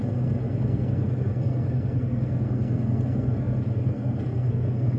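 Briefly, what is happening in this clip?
Semi truck's diesel engine and road noise heard inside the cab while cruising, a steady low drone.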